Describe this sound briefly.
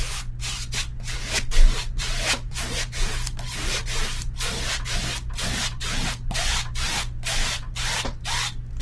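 Paintbrush stroking back and forth across a stretched canvas.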